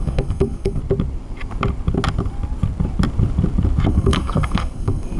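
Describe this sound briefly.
Dogs right against the camera, their fur and noses rubbing over the microphone.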